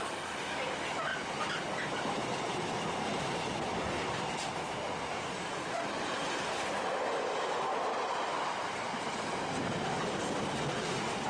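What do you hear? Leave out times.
Loaded container flat wagons of a freight train rolling past at speed: continuous wheel-on-rail rumble and clatter, with a few short wheel squeals.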